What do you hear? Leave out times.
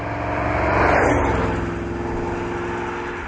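Maserati Khamsin's 4.9-litre V8 driving by.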